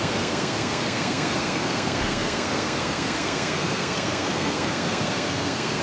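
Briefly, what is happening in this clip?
River rapids.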